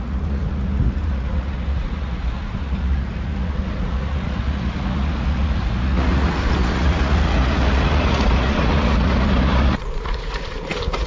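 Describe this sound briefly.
Wind buffeting a GoPro's microphone together with tyre and road noise from a road bicycle being ridden.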